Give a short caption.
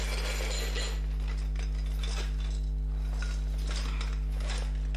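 Metal kayak frame tubes clinking against one another as they are pulled from their fabric bag and laid on the floor, with rustling of the bag, over a loud steady low hum.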